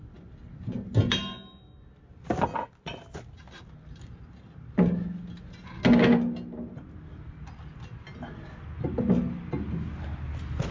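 Metal clanking and knocking as the steering-clutch cover plate of a John Deere 450B bulldozer is worked loose and slid out by hand. There are about five separate knocks several seconds apart, some with a short ring, and the loudest comes about five and a half seconds in.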